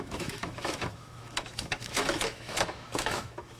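Stock radiator being worked up and out of a BMW 335i's engine bay: a run of clacks, knocks and scrapes as its plastic and metal parts catch against the surrounding parts, loudest about one and a half to three and a half seconds in.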